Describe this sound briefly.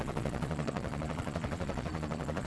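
Engine of a small off-road vehicle running steadily as it drives a rough dirt track, a fast rattling chug.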